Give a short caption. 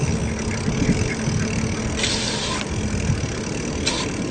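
Bicycle ridden over a concrete sidewalk: a low rumble from the tyres with the frame rattling and knocking over the pavement joints.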